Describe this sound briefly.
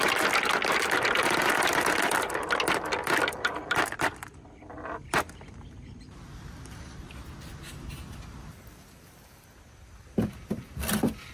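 Dozens of marbles rolling down a wooden slope, clicking against small wooden blocks and each other and collecting in a plastic tub.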